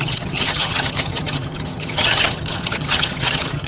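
Clear plastic bag crinkling in irregular bursts as small plastic ramp pieces are handled and pulled out of it, loudest just past the middle.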